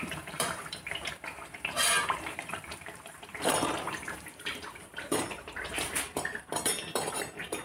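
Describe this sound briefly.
Metal perforated skimmer clinking and scraping against a kadhai and a steel bowl, with light sounds of oil and syrup, as fried malpua are lifted out of the hot oil and dipped into sugar syrup.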